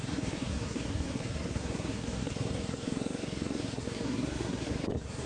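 A vehicle engine running steadily with a low rumble, with one sharp, loud thump about four and a half seconds in.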